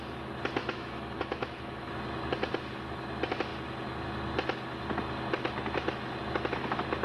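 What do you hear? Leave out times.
Leopard tank's engine running steadily and growing louder as it approaches.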